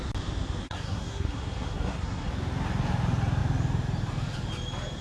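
Motor vehicle engine running and passing on the street, a low rumble that swells to its loudest about three and a half seconds in.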